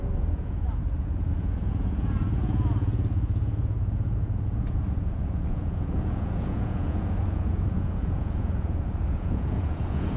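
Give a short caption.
Engine of a slow-moving vehicle running steadily, heard from on board, with the traffic of a busy city street and people's voices around it.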